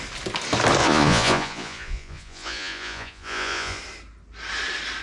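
Wall demolition: knocks and a loud crack of breaking wall material in the first second and a half, followed by several short rasping scrapes.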